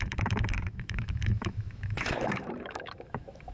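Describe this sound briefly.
Irregular knocks and rattles of a caged GoPro, weighted with a sinker, swinging and bumping on its rope as it is lowered down the side of a pier, over a low rumble.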